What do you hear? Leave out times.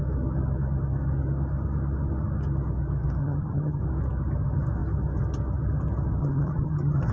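Car driving, heard from inside the cabin: a steady rumble of engine and tyres on a rough road surface, with a few short clicks and ticks now and then.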